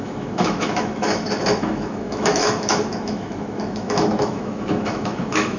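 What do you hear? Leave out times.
Scattered light clicks and knocks of a model steam locomotive and tender being handled and set down on model railway track.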